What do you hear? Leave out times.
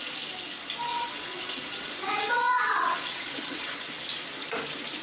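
Smokie sausages frying in shallow oil in a pan, a steady sizzle, with a few sharp clicks of a metal fork against the pan as they are turned.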